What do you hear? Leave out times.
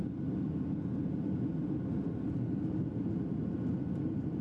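Boeing 737 cabin noise in flight, heard from a window seat over the wing: a loud, steady, low roar of the jet engines and the airflow past the fuselage.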